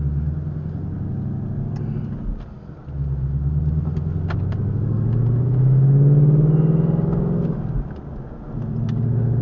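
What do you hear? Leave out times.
A vehicle engine pulling up through the gears.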